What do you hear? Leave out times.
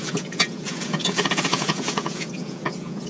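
Spoon stirring a gelatin and coconut-milk mixture in a stainless steel saucepan, scraping and clicking against the pan.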